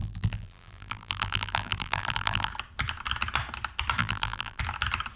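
Rapid, continuous typing on an Apple Magic Keyboard, its low-profile keys clicking in a dense stream.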